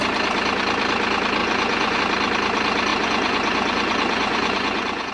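M35 deuce-and-a-half military truck's engine running steadily, fading out near the end.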